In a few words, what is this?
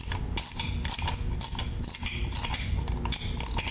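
ratchet wrench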